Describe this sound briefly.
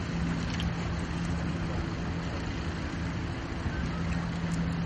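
Steady low drone of a boat engine over the noise of wind and choppy water.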